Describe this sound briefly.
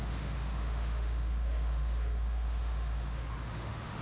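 Canal tour boat's motor running with a steady low drone, heard on board inside the brick vault under a bridge.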